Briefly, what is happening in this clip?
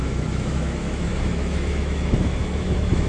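Motorcycle running while being ridden, a steady low engine hum with wind noise on the microphone.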